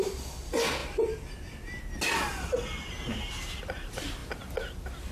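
A woman laughing helplessly in short breathy, wheezy bursts, opening with one loud voiced peal. It is a giggling fit brought on by an intravenous mixture of THC and cannabidiol.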